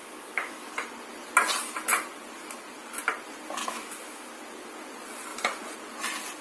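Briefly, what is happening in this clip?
A steel spoon knocking and scraping against an aluminium idli plate and the rim of a batter bowl as idli batter is spooned into the moulds, in a dozen or so irregular clinks.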